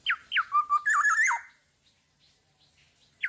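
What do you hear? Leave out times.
Black-naped oriole calling: two quick downward-slurred notes.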